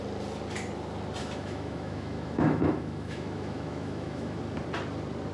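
Two sharp, loud knocks in quick succession about two and a half seconds in, hard objects striking, over a low steady room hum with a few faint clicks.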